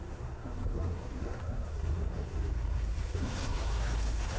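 Wind buffeting the microphone in a steady low rumble, with a snow shovel scraping and pushing snow along a sidewalk and one louder scrape late on.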